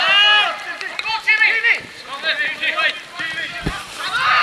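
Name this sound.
shouting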